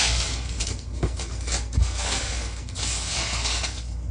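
Rustling and handling noises with light clicks, and one sharper knock about two seconds in.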